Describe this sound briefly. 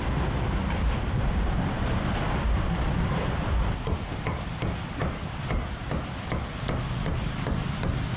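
Heavy meat cleaver chopping roast beef on a thick round wooden chopping block.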